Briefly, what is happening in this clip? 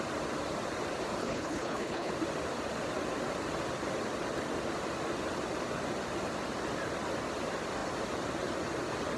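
Steady rush of water cascading over boulders down a shallow rocky waterfall stream.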